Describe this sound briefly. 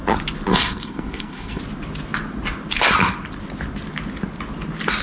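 Two Maltese dogs, one wearing a plastic cone, playing face to face: about five short, breathy bursts of dog play noise.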